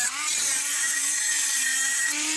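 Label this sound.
rotary tool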